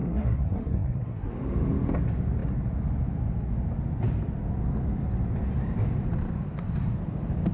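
Go-kart running on an indoor track, heard from a camera mounted on the kart: a dense, steady low rumble with a few sharp knocks and rattles, mostly in the second half.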